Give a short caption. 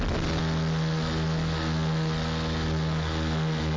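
Lazair ultralight's twin engines running steadily at cruise in flight, one even engine note throughout.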